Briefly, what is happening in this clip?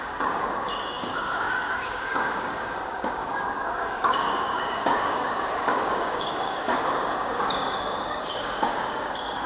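Tennis rally on an indoor hard court: repeated racket strikes and ball bounces, with sneakers squeaking on the court surface, echoing in a large hall.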